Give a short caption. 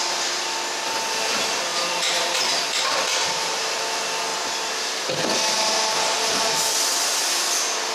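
Hydraulic injection moulding machine running: a steady hum and whine from the pump under an even hiss.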